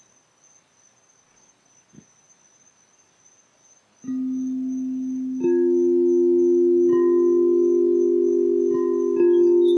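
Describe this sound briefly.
Crystal singing bowls sounding long, steady, pure tones.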